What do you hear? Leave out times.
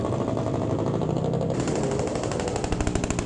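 Several motorcycle engines running loud.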